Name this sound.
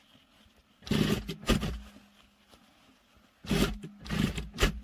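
sewing machine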